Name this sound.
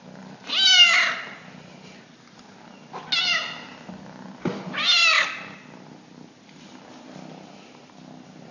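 kitten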